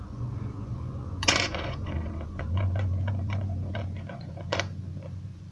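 Small metallic clicks and taps of steel tweezers working on a hand-wound ETA 2512 watch movement in its holder. A sharp click comes about one and a half seconds in, then a run of lighter, irregular clicks, and another sharp click near the end, over a steady low hum.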